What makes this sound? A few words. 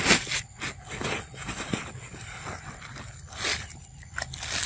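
rustling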